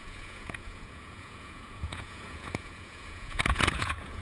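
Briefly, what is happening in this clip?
Whitewater rapid rushing steadily around a kayak, with sharp splashes from paddle strokes and waves hitting the boat.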